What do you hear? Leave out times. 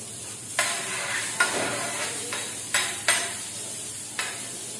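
Sliced vegetables sizzling in oil on a flat kottu griddle while a metal ladle scrapes and knocks against the plate, pushing them around.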